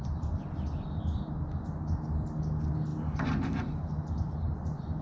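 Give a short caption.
Metal clicks as a Knipex pliers wrench is set on and squeezed against the bent sheet-steel edge of a tool chest.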